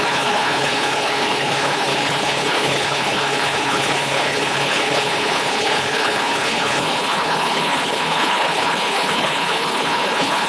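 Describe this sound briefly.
A boat's outboard motor speeding up.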